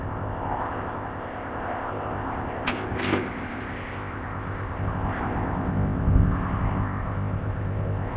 Lane Motor Museum, Nashville, Tennessee, USA - Lane Motor Museum
Outside Lane Motor Museum
Tennessee, United States, 14 March 2022